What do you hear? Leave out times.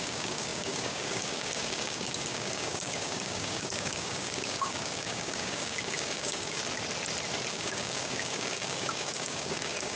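Steady rain falling on a garden pond: an even hiss of rainfall with many sharp, separate drop ticks scattered throughout.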